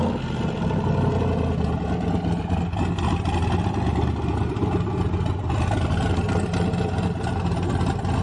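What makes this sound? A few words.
car engine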